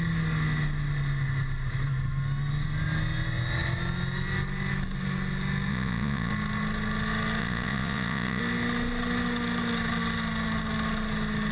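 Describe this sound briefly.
Sportbike engine heard from a camera mounted on the bike while riding, with wind rushing over the microphone.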